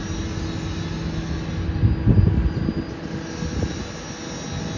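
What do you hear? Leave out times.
Tram sounds.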